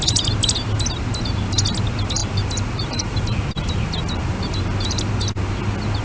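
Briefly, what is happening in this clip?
Nestling songbirds cheeping to beg for food.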